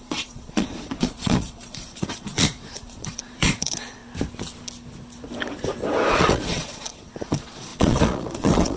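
Objects being handled and set down: a handful of sharp knocks and clicks, the loudest about two and a half and three and a half seconds in, a stretch of rustling in the middle, and two more knocks near the end.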